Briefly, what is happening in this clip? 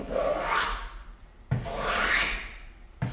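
Block plane taking shavings along the edge of a thin cherry board.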